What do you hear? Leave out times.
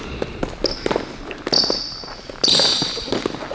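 A basketball bouncing on a court during one-on-one play, with irregular knocks, and sneakers squeaking high and short several times as the players cut and stop.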